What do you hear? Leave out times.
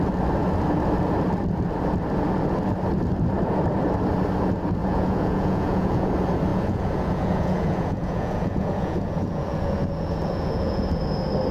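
Tokyu 5080 series subway train running through a tunnel, heard from inside the car: a steady rumble of wheels on rail with a low hum.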